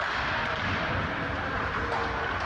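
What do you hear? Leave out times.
Game ambience in a sports arena: a steady background din with a few sharp knocks.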